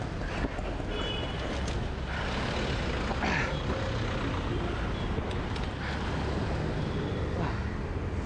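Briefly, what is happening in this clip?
Road traffic heard from a moving road bike: motor vehicles passing with a steady rumble of wind on the action camera's microphone.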